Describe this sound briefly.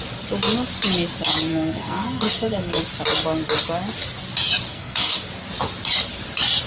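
Metal ladle scraping and knocking against a wok while stir-frying small dried fish, over a light sizzle.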